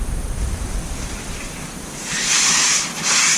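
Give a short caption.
Scraping and rustling as hands work at the parts of a rear drum brake.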